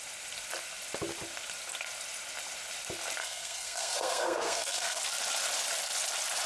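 Chopped red onion tipped into hot oil in a stainless steel saucepan, the oil sizzling, with a few short knocks as pieces and the wooden board hit the pan. The sizzle grows louder about three and a half seconds in as most of the onion lands in the oil.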